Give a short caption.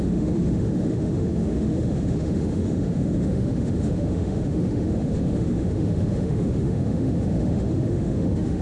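An Airbus A330-200's jet engines at takeoff thrust, heard from inside the passenger cabin.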